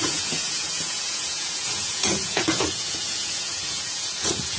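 Red chilli sauce sizzling steadily in a kadai as fried chicken pieces are added, with a few short knocks about two seconds in and again near the end.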